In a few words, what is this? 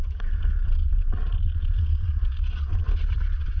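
wind and ice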